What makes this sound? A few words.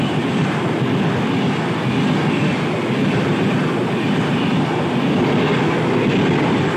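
train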